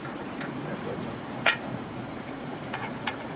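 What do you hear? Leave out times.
Steady rush of flowing water in a hatchery pond channel.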